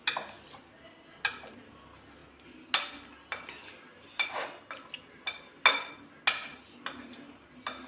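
Spoon clinking and scraping against a bowl while paneer cubes are tossed in a flour, cornflour and chilli-powder coating. The clinks are short and irregular, about one a second.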